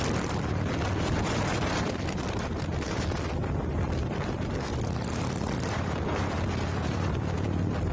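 Harley-Davidson V-twin motorcycle engine running steadily while riding, with wind rushing over the microphone.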